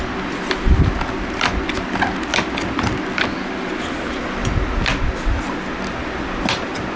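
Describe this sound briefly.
Quick-Grip one-handed bar clamps being squeezed and set against a plywood press: a scatter of sharp clicks and knocks from the triggers and jaws.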